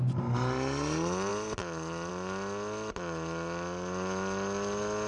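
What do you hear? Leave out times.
Stage 2 remapped Volkswagen Golf 8 R's turbocharged 2.0-litre four-cylinder heard at the exhaust tips under full-throttle acceleration. The revs climb, broken by quick gearbox upshifts, each marked by a crack and a drop in pitch.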